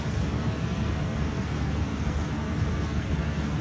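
Steady low rumbling room noise, with no voices and no sudden sounds.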